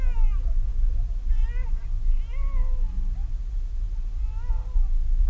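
A high, wavering, cat-like cry repeated four times, each under a second long, over the steady low rumble of a car driving.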